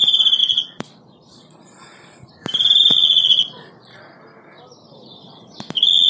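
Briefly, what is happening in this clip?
European greenfinch singing.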